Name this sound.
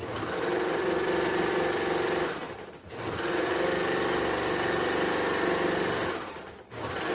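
serger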